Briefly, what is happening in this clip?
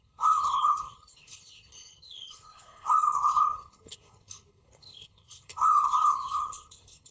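Zebra dove (perkutut) cooing.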